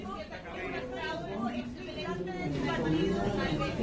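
Speech: voices talking over one another, growing louder near the end.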